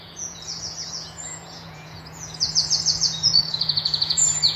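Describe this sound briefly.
Woodland songbirds singing.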